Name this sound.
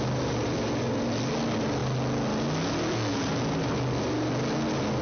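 car engine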